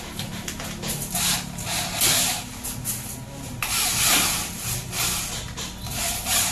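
Short hissing scrapes, each about half a second, against a galvanized hollow-steel frame being handled and fitted, over a faint steady low hum.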